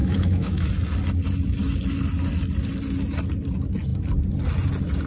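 Clear plastic food bag rustling and crinkling as a hand digs into it and food is pulled out, over a faint low steady hum.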